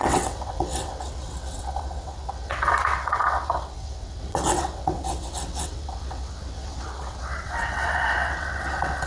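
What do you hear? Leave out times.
Kitchen knife knocking on a wooden chopping board while dicing carrots: a few sharp, scattered knocks with pauses between.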